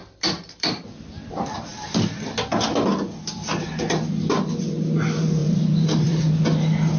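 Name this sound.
hammer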